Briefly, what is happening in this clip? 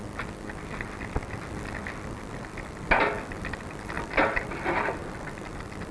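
Steady low hiss and hum of an old film soundtrack.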